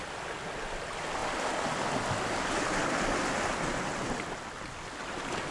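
Sea water washing against a rocky shore, a steady rush that swells about halfway through and then eases.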